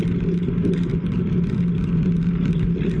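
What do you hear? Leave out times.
Steady wind rush on the microphone of a bike-mounted action camera, mixed with tyre hum from a road bike rolling on tarmac at speed.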